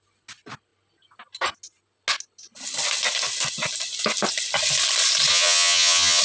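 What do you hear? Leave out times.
A few light knocks and clicks.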